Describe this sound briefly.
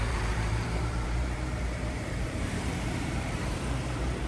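Road traffic: box trucks driving past with their diesel engines running, among motorbikes and cars, with tyre noise. The sound changes abruptly several times.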